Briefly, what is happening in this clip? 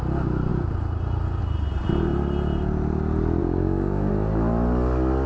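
Bajaj Pulsar RS 200 single-cylinder engine accelerating hard in gear, heard from the rider's seat.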